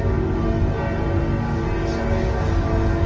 Pfungststrasse, Frankfurt, Germany - Sunday morning bells
distant bells and birds.